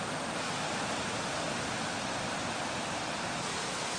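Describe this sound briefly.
Steady rush of water pouring over a low stone dam's spillway.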